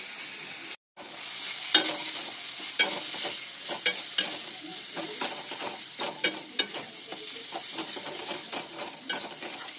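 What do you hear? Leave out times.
Chopped tomatoes and spices frying in oil in a kadai, sizzling steadily, with a spatula scraping and clicking against the pan in quick strokes. The sound drops out briefly a few times.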